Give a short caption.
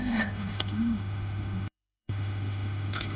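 Light metallic clinks of a polished aluminium bicycle stem being handled on a workbench, each ringing briefly.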